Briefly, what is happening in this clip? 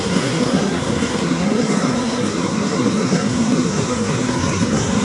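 Twin turboprop transport plane's engines running on the ground: a steady low rumble under a high turbine whine.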